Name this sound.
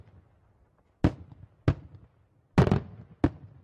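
fireworks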